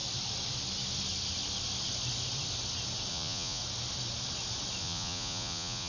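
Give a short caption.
Steady chorus of cicadas and crickets, a dense high hiss that holds level throughout, over a low rumble of distant traffic.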